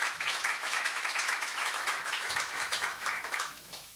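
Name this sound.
applause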